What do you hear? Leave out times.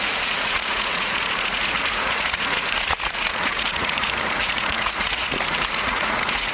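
Steady rushing noise from riding a bicycle through city streets: air and tyre noise, with low rumbling and car traffic mixed in.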